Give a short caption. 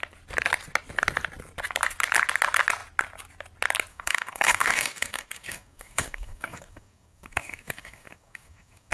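Kinder Joy egg being unwrapped by hand: the foil seal peeled off the plastic egg half and a small plastic wrapper torn open, crinkling and tearing in bursts.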